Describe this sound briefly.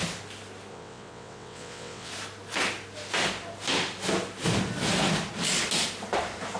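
A wall panel being pried and torn away from the wall.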